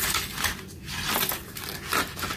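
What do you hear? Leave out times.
Folded paper kite rustling and crinkling in the hands as string is tied through a punched hole.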